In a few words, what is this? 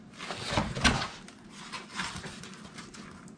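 cardboard packaging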